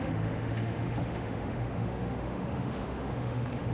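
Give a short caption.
Road traffic.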